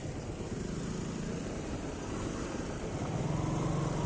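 Motorcycle and scooter engines running in slow, crowded traffic on a dirt road, with a louder engine swelling about three and a half seconds in.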